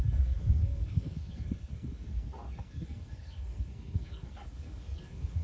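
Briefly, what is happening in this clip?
Free-range chickens foraging: chicks peeping in many short high chirps and hens giving a few lower clucking calls, over a steady low rumble.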